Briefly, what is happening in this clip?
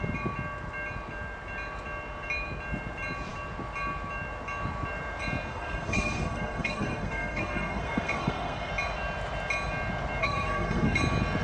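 Level-crossing warning bells ringing in a steady repeating pattern.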